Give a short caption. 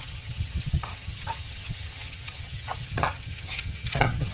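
Wooden spoon stirring rice in a pan: frequent short scrapes and taps against the pan over a steady faint sizzle as the rice sautés in butter.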